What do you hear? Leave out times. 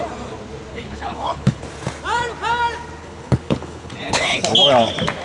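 Footballers shouting to one another during open play, with scattered sharp knocks of the ball being kicked.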